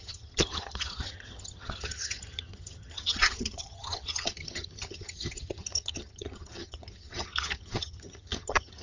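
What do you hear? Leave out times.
Close-miked macarons being bitten and chewed: crisp shells crunching and crackling in many small irregular clicks, between stretches of softer chewing.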